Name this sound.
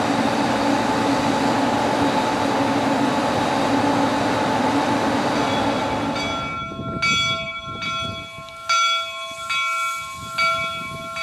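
locomotive bell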